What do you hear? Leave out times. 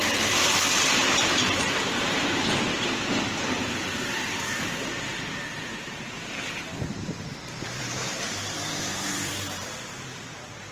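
Motor-vehicle and traffic noise.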